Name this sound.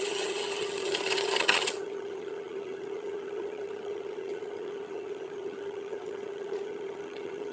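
welder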